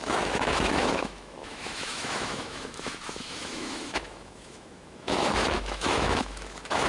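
Footsteps crunching in snow, pausing for a few seconds of softer rustling as a hand brushes the moss on a boulder, then crunching again near the end.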